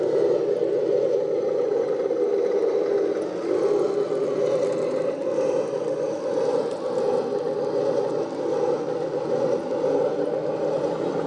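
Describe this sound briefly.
RC model tanks driving, with a steady whine from the electric drive motors and gearboxes and a rattle of tracks.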